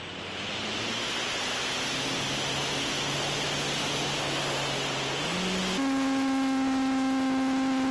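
Wind rushing over an action camera mounted on a radio-controlled T-28 model plane, with the plane's electric motor and propeller humming low at part throttle. About five and a half seconds in, the motor jumps to a loud, steady whine as the throttle is opened.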